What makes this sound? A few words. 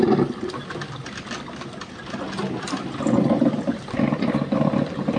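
coffee maker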